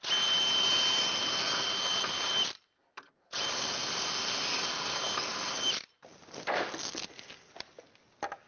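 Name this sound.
drill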